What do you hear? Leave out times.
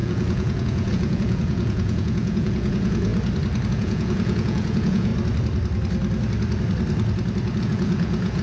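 Touring motorcycle's engine running steadily at low speed in slow traffic, heard from on the bike.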